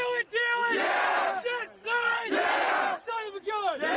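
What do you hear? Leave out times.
A football team in a huddle chanting and shouting together.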